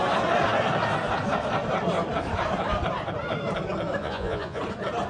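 Audience laughing, with overlapping chuckles and voices, gradually dying down toward the end.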